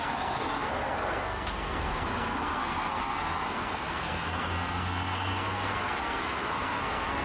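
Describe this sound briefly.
Dual-carriageway traffic: a steady rush of tyres and engines.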